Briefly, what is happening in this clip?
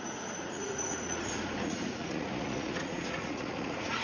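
Automated side-loader garbage trucks working: diesel engines running while the hydraulic side arm lifts and empties a cart.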